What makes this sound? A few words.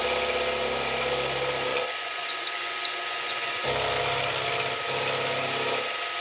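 milling machine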